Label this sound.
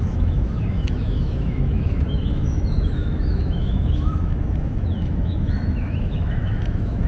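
crow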